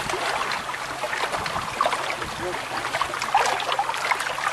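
Small waves lapping and splashing against a boat hull, an even watery wash with scattered faint clicks and a faint low hum underneath.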